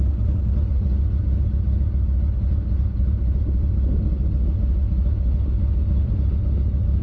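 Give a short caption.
Harley-Davidson FXRT's V-twin engine idling steadily while the motorcycle waits at a traffic light.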